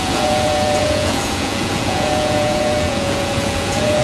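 KRL electric commuter train running slowly past, with track noise and a steady wheel squeal that shifts between two or three pitches.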